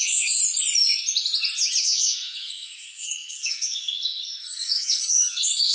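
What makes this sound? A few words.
birds and frogs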